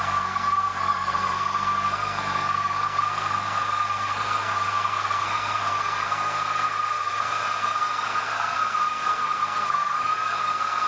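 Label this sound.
motorcycle engine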